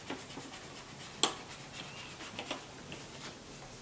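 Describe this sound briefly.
Scattered light clicks and taps of a plastic hook and rubber bands against the pegs of a plastic band loom as bands are looped.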